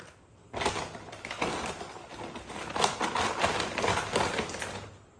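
A takeaway carry bag rustling and crinkling as food containers are handled inside it, a dense run of small crackles that starts about half a second in and stops near the end.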